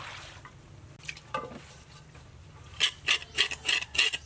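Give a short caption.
Hands scrubbing a large snakehead fish with salt in a stainless-steel basin, with knocks and scrapes against the metal.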